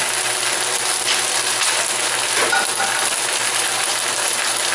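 Beef and broccoli sizzling in a wok: a steady frying hiss with a few small crackles.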